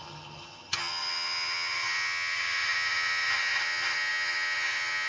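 Electric hair clippers buzzing with a steady, even hum that starts suddenly about half a second in, after faint street noise.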